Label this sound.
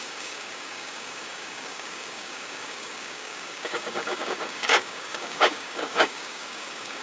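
drink pouring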